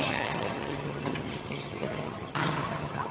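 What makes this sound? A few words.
basketball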